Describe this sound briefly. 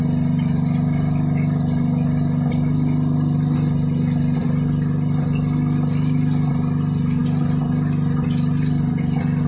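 Maytag Model 72D two-stroke gasoline engine running at a steady speed as it drives the wringer washer. It runs smoothly and evenly, in good working order.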